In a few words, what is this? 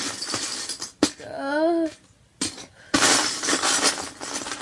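Lego bricks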